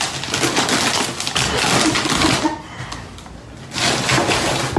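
Rapid light clicks and rustling of plastic packaging being handled, with a short lull about three seconds in before the clicking resumes.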